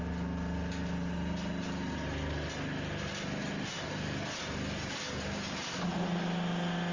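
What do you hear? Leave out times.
Semi-automatic hydraulic crimped wire mesh machine running: a steady motor and pump hum whose tone shifts several times as the load changes, with a few sharp knocks from the machine's working parts.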